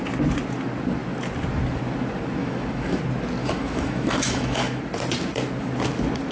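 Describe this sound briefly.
Knife cutting dry bar soap into flakes that fall onto a steel plate.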